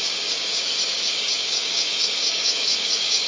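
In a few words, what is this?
cicada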